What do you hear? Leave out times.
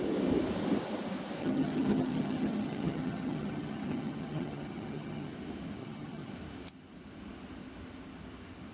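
EN57 electric multiple unit running into the station close past the platform.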